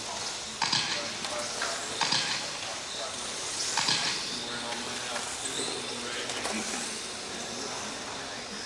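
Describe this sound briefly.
1/12-scale electric RC pan cars racing laps: thin high motor and gear whines rise and fall as the cars pass, with frequent sharp clicks and knocks.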